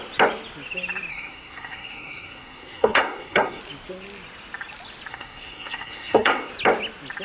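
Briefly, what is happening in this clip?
Male musk duck's display.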